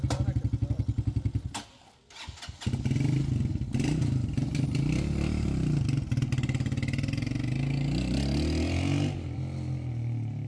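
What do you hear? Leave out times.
Small commuter motorcycle idling with a steady, rapid, even pulse.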